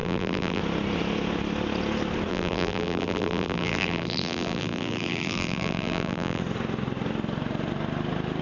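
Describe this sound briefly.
Go-kart engine running under load, its pitch rising and falling as the kart slows for corners and accelerates out of them.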